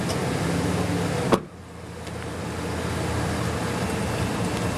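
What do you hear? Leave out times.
Chevy Silverado 2500 HD pickup's engine idling steadily close by as the truck backs away from its unhooked Western Pro Plow.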